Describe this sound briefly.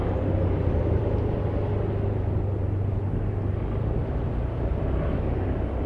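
Steady low rumble of idling vehicle engines.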